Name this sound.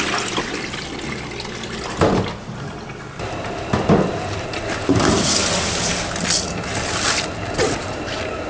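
water tap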